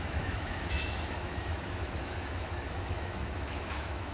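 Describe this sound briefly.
Class 060-DA diesel-electric locomotive's Sulzer 12LDA28 engine running with a steady low rumble as it pulls away.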